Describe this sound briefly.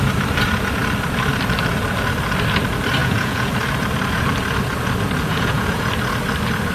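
Goods train of four-wheeled vans and wagons rolling steadily past.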